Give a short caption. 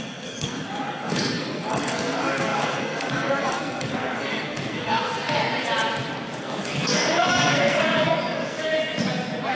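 A basketball bouncing and players moving on a hardwood gym floor, with spectators' shouts echoing through the hall.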